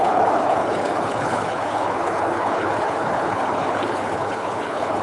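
Steady rushing outdoor noise of wind and water, with a faint, steady low hum under it that gains a few higher tones near the end.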